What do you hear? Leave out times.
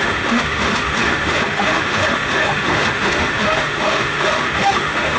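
Stepper motors of a CNC gantry pen plotter running as the pen traces curved strokes: a steady whine of several held tones with a fast, even pulsing.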